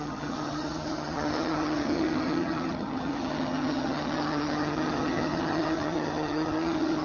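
Pack of Rotax 125cc two-stroke racing kart engines buzzing past on track, several engine notes overlapping and wavering, getting a little louder about a second in.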